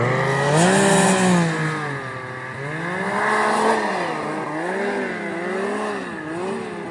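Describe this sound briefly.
Snowmobile engine revving up and down again and again as a sled climbs a snowy slope.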